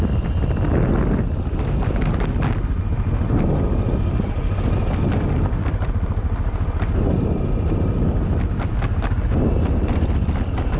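Wind buffeting a helmet-mounted microphone over a 1992 Aprilia Pegaso 650's single-cylinder engine running while riding a rough gravel track, with scattered clicks and knocks throughout.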